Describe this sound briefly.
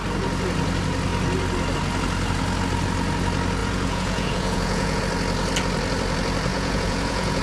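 Semi-truck diesel engine idling steadily.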